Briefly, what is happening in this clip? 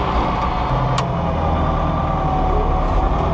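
County tractor's diesel engine running under load while ploughing, heard from inside the cab.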